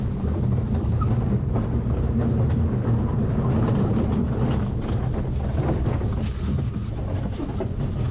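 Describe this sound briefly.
Front-load garbage truck's engine running steadily.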